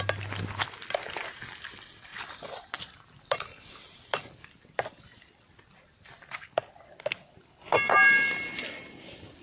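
Wooden spoon stirring chicken in a steel karahi: scattered knocks and scrapes of the spoon against the pan, then about eight seconds in a louder knock that sets the metal pan ringing briefly.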